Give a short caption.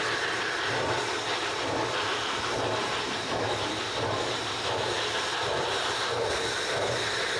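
Narrow-gauge steam train running: wheels clattering over the rails, with steam hissing.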